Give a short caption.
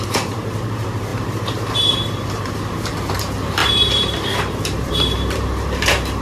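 A cardboard product box being opened by hand and the plastic-wrapped tripod inside being handled: scattered clicks, scrapes and plastic crinkles over a steady low hum.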